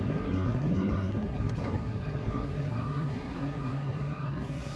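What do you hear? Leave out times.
2015 CAT EC25N2 electric forklift backing up.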